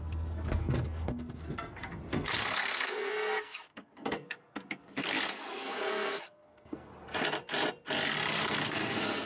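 Red Milwaukee Fuel cordless power ratchet spinning bolts out of a rear lower control arm in about five short runs, each with a rising motor whine. Metal clicks come between the runs.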